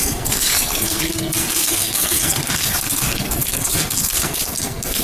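Clear plastic zip bag crinkling and crackling as fingers squeeze and work it open, a dense run of small crackles.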